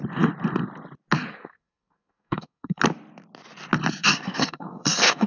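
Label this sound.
knocks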